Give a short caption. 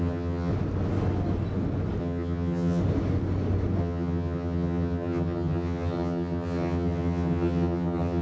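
Inside an X60 (Alstom Coradia Nordic) electric commuter train running at speed: a steady rumble of wheels on rail.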